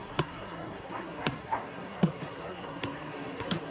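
A football being headed back and forth between two players: a short thud each time it hits a head, five in all, about one every three quarters of a second, over steady background noise.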